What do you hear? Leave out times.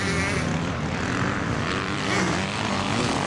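Kawasaki KX250 motocross bike engine being ridden hard, revving up and dropping off again and again as the rider accelerates, shifts and backs off for turns.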